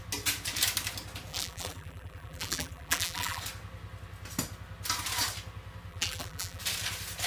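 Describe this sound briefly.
Metal kitchen tongs clicking and clattering as baked calzones are lifted off a metal baking tray onto a wooden chopping board.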